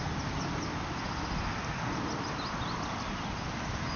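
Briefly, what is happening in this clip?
A steady hiss of open-air noise with faint bird chirps: short runs of quick high notes scattered through.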